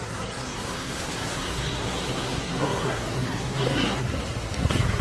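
Street traffic of motor scooters passing, with a short horn toot about three seconds in and a louder rumble of a passing engine near the end.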